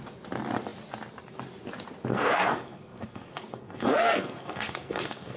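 Zipper on a clear plastic comforter storage bag being pulled open in two long strokes, a few seconds apart. Each stroke whirrs up and then down in pitch, with a few small clicks around them.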